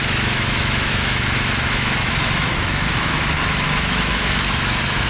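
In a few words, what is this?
traffic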